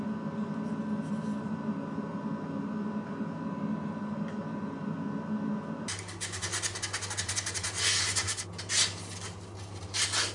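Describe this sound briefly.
Sandpaper rubbing back and forth on a walnut block in quick, uneven hand strokes.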